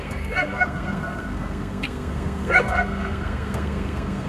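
A dog barking in two short bouts about two seconds apart, the second louder, over a steady low city hum.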